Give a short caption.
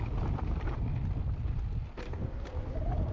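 Wind buffeting the action-camera microphone while an electric mountain bike rolls fast over a gravel singletrack, its tyres rumbling and its frame and parts clattering over the bumps.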